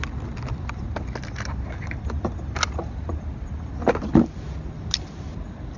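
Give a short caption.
Dry grass rustling and crackling with scattered light clicks, over a low steady rumble.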